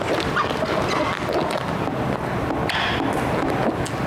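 A plastic squeegee and fingers working wet paint protection film onto a car's side mirror cap: irregular short squeaks and rubbing of plastic on wet film, with crinkling of the loose film.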